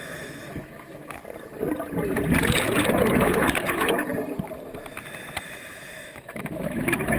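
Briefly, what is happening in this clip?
Scuba diver breathing through a regulator underwater: hissing inhalations alternate with bubbling exhalations.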